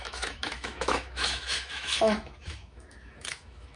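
Pastel-coloured plastic pens being taken out and handled: a run of rustles and small plastic clicks through the first two seconds, then a few faint clicks.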